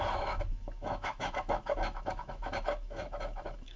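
A coin scratching the coating off a scratch-off lottery ticket in quick back-and-forth rasping strokes.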